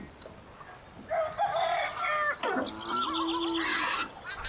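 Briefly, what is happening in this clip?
Domestic chickens calling: several separate clucking and crowing calls.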